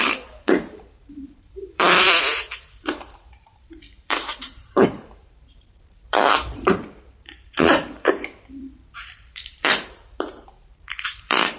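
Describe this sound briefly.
Slime squeezed and worked between the fingers, making a string of short, irregular, fart-like squelches with brief pauses between them.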